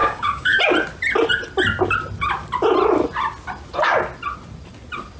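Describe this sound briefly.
Young Maltese puppies, just learning to walk, whimpering and yipping in short, high squeaky calls that rise and fall, almost without pause.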